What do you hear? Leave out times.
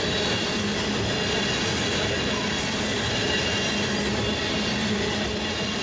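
Freight train of steel tank cars rolling past at close range: a steady rumble of wheels on rail with a high, steady whine over it and a few faint clicks.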